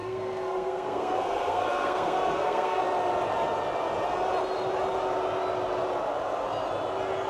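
Large football stadium crowd booing with long, drawn-out "huuu" calls, many voices held at several pitches at once, swelling about half a second in.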